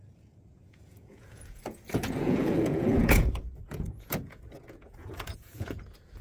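Rustling handling noise, then a sharp click and a scatter of smaller clicks and knocks as a Chevrolet Astro van's front door is unlatched and swung open.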